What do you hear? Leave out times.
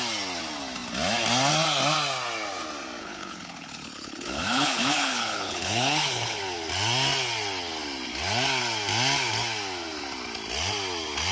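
Stihl petrol chainsaw cutting through the trunk and limbs of a felled tree.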